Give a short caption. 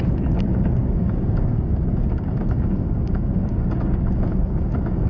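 Airbus A330's Rolls-Royce Trent 700 engines spooling up for the takeoff roll, heard from inside the cabin.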